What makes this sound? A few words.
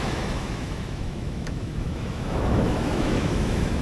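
surf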